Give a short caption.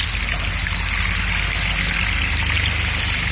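Water from a garden hose pouring and trickling onto leaf-mulched soil, a steady faint hiss.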